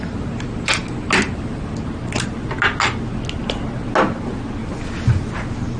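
Makeup containers being handled: small clicks and taps from a compact case and a cosmetic bottle, about six sharp ticks at uneven intervals.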